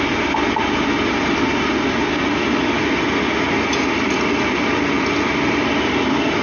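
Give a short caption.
Kitchen knife slicing long red chillies on a wooden chopping board.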